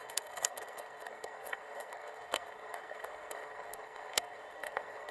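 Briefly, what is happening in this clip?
Plastic LEGO bricks clicking and clattering as pieces are picked from a loose pile and pressed together.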